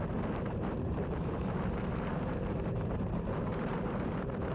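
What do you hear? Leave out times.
A vehicle driving at speed on an open road, its engine a steady low drone under loud wind buffeting the microphone in a sandstorm.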